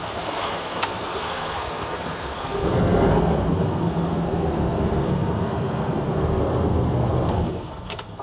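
Motorboat engine and rushing water as the boat comes off the plane and stops. About two and a half seconds in, a low, steady engine drone grows louder for some five seconds, then dies away near the end.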